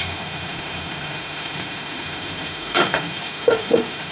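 Mashed green banana peel paste frying in oil in a kadai, a steady sizzle. About three seconds in come a few short, sharp clicks and knocks.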